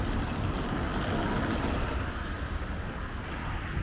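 Wind rumbling steadily on a small handheld camera's microphone, over general street noise.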